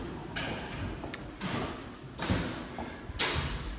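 Footsteps on hard solid-surface hallway flooring, four steps at an even walking pace of about one a second.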